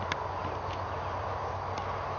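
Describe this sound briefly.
Steady outdoor background hiss with faint, scattered high chirps of small birds in the distance and a few sharp clicks.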